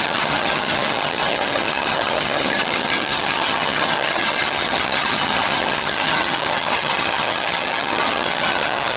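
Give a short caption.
A freight train's gondola wagons rolling past close by: a steady, loud rumble of steel wheels on the rails with continuous clickety-clack, unchanging throughout.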